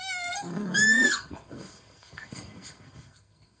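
Australian cattle dog (blue heeler) puppies whining and yelping while they play: a wavering high whine, then a louder yelp about a second in that drops in pitch as it ends, followed by quieter scattered sounds.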